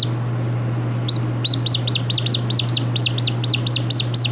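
Two-day-old chick peeping loudly: a single peep, a short pause, then a fast run of repeated peeps, about five a second, each rising then falling in pitch.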